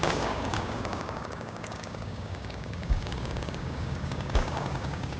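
Distant battle sounds: a steady low rumble of gunfire and shelling, with two sharp thuds, about two and a half seconds in and again a second and a half later.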